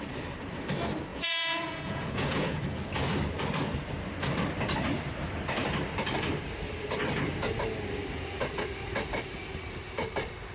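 Sanyo Electric Railway local electric train passing close by: a short horn blast about one and a half seconds in, then the wheels clattering over rail joints in quick pairs, over a steady running rumble.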